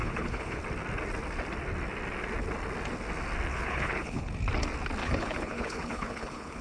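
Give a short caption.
Mountain bike rolling fast down a gravel and dirt trail: tyres crunching over loose stones, with rushing wind noise on the microphone that swells and eases with speed.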